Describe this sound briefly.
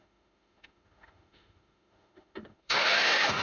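Toyota Hilux 2TR-FE 2.7-litre four-cylinder petrol engine turned over briefly by the starter with its spark plugs out for a compression test.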